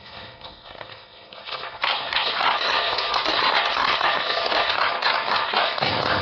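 Audience applause: a few scattered claps, then full clapping breaking out about one and a half seconds in and continuing loudly.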